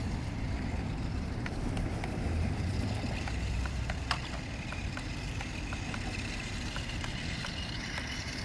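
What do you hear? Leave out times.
Small electric drive motors of a toy remote-control stunt car whining as it drives over pavement and grass.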